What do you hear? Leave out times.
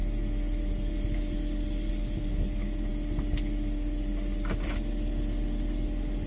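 Fishing boat's engine running with a steady hum.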